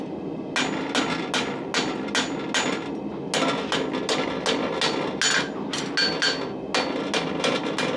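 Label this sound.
hammer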